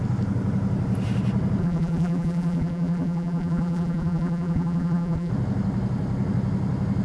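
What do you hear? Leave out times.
Suzuki V-Strom DL650's 645 cc V-twin engine idling steadily at a standstill.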